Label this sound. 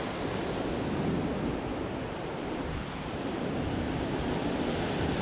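ocean waves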